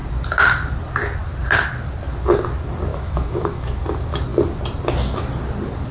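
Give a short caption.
A person biting into and chewing an Earthy Goodies thick slate pencil: a few sharp crunches.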